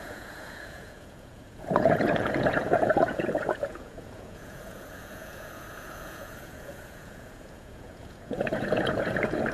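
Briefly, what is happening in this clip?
Scuba diver breathing through a regulator underwater: a quiet hissing inhale.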